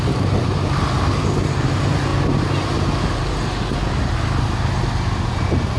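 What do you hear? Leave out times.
Steady low engine rumble and road noise of a moving road vehicle, with street traffic around it.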